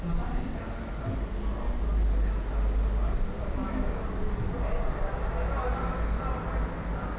apro la noce - shes sleeping
shes sleeping, open windows, the wind bells ringing...